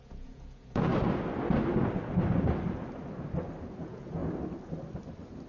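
A sudden crack of thunder about half a second in, rumbling and slowly fading over the following seconds.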